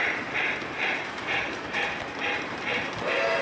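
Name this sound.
model train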